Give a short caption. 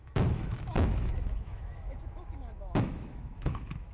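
Aerial fireworks shells bursting overhead.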